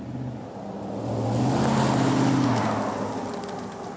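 Ford F-150's 5.0 V8 exhaust through a Magnaflow muffler, running and then revved once. The note swells to its loudest about two seconds in and settles back.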